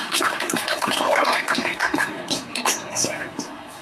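A small audience clapping, with a few short shouts, the applause thinning out and dying away.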